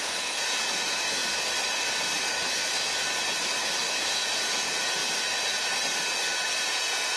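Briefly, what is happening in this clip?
Freight cars of a Union Pacific manifest train rolling past at speed: a loud, steady roar of steel wheels on rail.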